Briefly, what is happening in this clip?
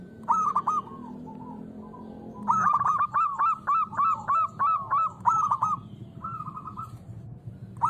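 Local zebra dove (perkutut) singing: groups of rapid, short, high coos, repeated with brief pauses between phrases.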